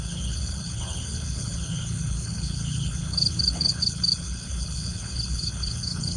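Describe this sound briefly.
Insects in a steady high-pitched drone.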